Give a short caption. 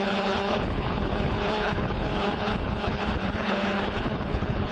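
Multirotor drone's motors and propellers humming steadily, with wind buffeting the microphone; the hum's pitch shifts slightly a few times.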